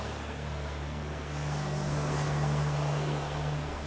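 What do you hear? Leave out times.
Ambient film soundscape.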